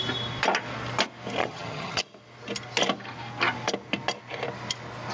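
Hand wrench working on bolts in a car's engine bay: irregular sharp metallic clicks and taps, a few each second.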